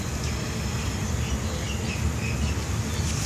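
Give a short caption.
Outdoor background sound: a steady low rumble and hiss.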